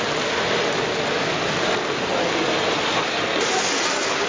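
N gauge model trains running on the layout track: a steady rolling rattle of wheels and small motors. The sound changes abruptly about three seconds in.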